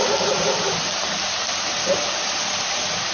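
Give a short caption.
Cashew pakoda frying in a pan of hot oil: a steady sizzle.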